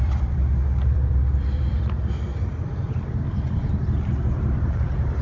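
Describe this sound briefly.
A motor vehicle running.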